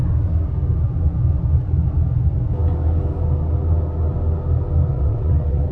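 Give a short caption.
Steady low hum of room background.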